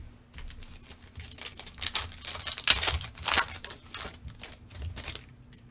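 Foil trading-card pack wrapper being torn open and crinkled by hand as the cards are pulled out, a run of irregular crackles that is densest in the middle and dies away about a second before the end.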